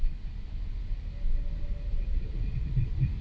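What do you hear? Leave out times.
Low, fluttering rumble.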